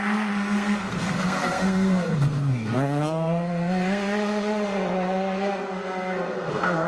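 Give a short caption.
Peugeot 208 rally car engine, first idling with a few blips of the throttle.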